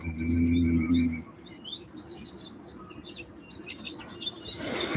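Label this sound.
chanting voice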